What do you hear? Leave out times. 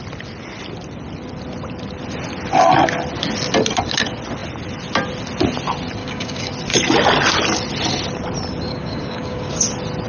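Flowing river water in the background, with a few scattered handling clicks and rustles.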